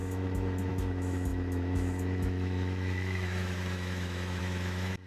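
Suzuki GSF600 Bandit's inline-four engine running at a steady speed, with a regular pulse about four times a second over the first half. It cuts off abruptly near the end.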